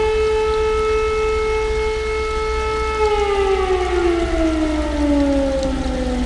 Utena, Lithuania, civil safety sirens
checking alarm system of civil safety. omni mics and fm radio